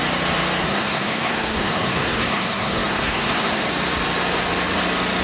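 TimberKing 2000 portable band sawmill running steadily: an even engine drone with a strong high hiss over it, unchanging throughout.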